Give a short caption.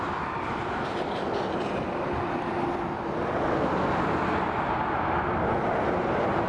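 Road traffic passing on a dual carriageway.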